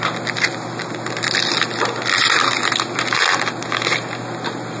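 Foil trading-card pack wrapper being crinkled and torn open by hand, loudest in two bursts around the middle.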